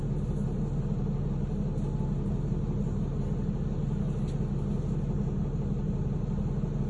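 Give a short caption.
Cabin sound of a NEFAZ-5299 city bus running: a steady low engine and road rumble.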